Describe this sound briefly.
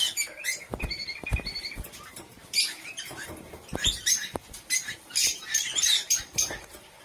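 Small cage birds chirping in quick, scattered bursts, with a few soft knocks as a Gouldian finch hops about its wire cage.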